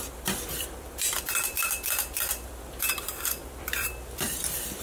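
Wire whisk clicking and scraping against a stainless steel saucepan as egg yolks are beaten into a thick sauce, in quick irregular taps, some with a faint metallic ring.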